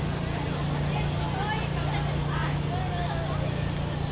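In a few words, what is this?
street crowd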